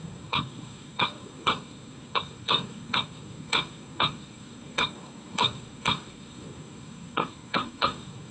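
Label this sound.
stylus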